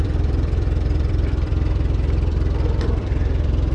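1947 Ford 8N tractor's four-cylinder flathead engine idling steadily, running again after sitting for more than a year.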